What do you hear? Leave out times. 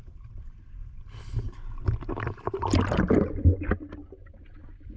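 Sea water heard with the microphone under the surface: a muffled low sloshing and gurgling, with several louder sudden rushes of water noise.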